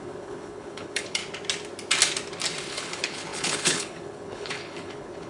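Long knife slicing down through a lemon pound cake with a firmed-up glaze on top. A run of light clicks and short scratchy strokes comes from about a half to three and a half seconds in as the blade works through.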